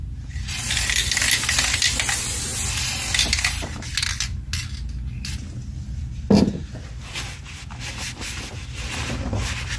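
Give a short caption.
Hand cleaning of an old GE bench grinder's outer housing: intermittent rubbing and scrubbing.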